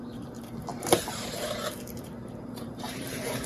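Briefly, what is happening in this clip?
Knife slicing a raw red snapper fillet away from the backbone on a plastic cutting board: faint wet cutting and scraping.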